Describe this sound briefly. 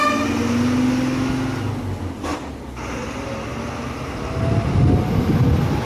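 German fire engine approaching with its engine growing louder.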